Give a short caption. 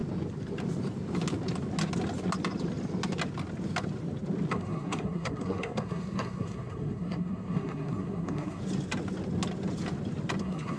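Car driving along a rutted dirt track, heard from inside the cabin.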